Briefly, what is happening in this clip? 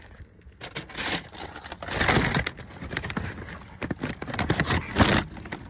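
Irregular rustling, scraping and small knocks of belongings being gathered up and handled right against the phone's microphone.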